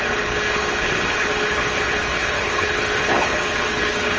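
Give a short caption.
Commodore 900 computer running.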